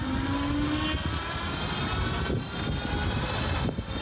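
Ezee Forza electric bike's hub motor whining under full throttle, its pitch rising as the bike accelerates from a standstill until about a second in. After that a steady rush of wind and road noise, with a couple of short knocks.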